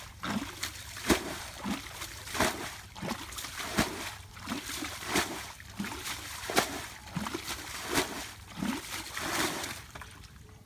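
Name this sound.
chicken scraping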